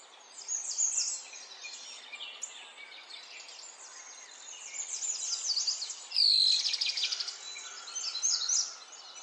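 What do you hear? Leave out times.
Paper pattern being cut with scissors and handled, rustling and crinkling in uneven bursts.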